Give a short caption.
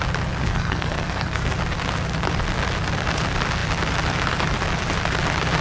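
Steady monsoon rain falling, a continuous hiss of rain with many separate drops pattering through it. A steady low rumble runs underneath.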